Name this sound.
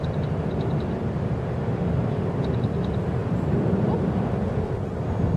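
ambient noise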